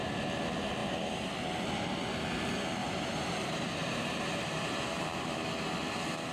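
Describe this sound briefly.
Beechcraft B200 Super King Air's twin PT6A turboprop engines running at taxi power.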